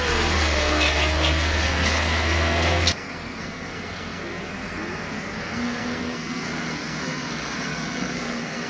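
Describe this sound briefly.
Small trucks' engines running, with people's voices calling out over them.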